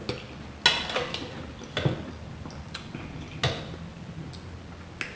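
Close-miked eating of chicken noodle soup from a spoon: soft chewing with scattered sharp mouth clicks and smacks, about one every half second to a second, the loudest about half a second in.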